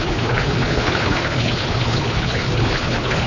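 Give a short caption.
Chicken pieces and green chillies deep-frying in a large pan of hot oil, sizzling with a steady, dense crackle as the wire basket is worked in and out of the oil.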